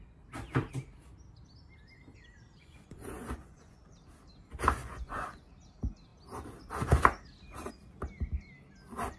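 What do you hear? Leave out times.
Chef's knife slicing raw potatoes on a wooden cutting board: a series of sharp, irregularly spaced knocks as the blade cuts through and meets the board.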